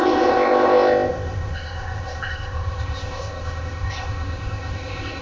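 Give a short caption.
CSX freight trains rolling past with steady wheel and engine rumble.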